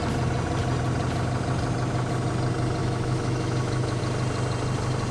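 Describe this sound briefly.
Forklift engine idling steadily.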